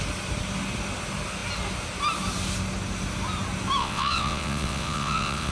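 Gulls calling overhead, many short yelping cries scattered throughout and bunched together about four seconds in, over a steady low rumble.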